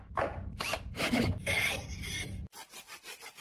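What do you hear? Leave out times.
Irregular rubbing and scraping strokes of hand work.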